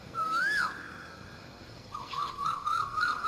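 High whistled calls: a short rise-and-fall whistle, then a held note that fades, then from about halfway a warbling note wavering about four times a second.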